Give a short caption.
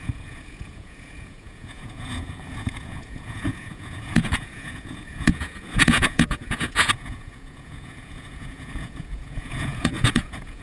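Downhill mountain bike running down a dirt trail: a low rumble of tyres on dirt with wind on the microphone.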